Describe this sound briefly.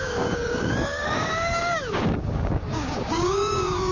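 FPV quadcopter's brushless motors whining, heard from the onboard camera.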